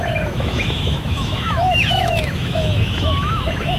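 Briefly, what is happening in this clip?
Birds calling and chirping: short whistled notes, many of them rising and falling in pitch, repeated over and over.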